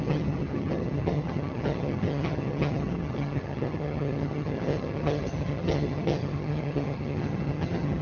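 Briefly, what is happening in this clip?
Running noise of a moving train heard from on board: a steady rumble with the clickety-clack of wheels over rail joints as it runs past a standing goods train.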